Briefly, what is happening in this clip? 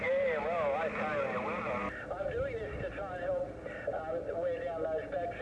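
Single-sideband voice traffic received on the 40 m band through a Yaesu FT-817's speaker: thin, narrow voices over a hiss of band noise.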